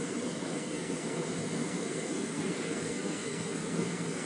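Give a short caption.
Rotary packaging machine running: a steady mechanical drone from the indexing turret and its drive, with a faint high whine.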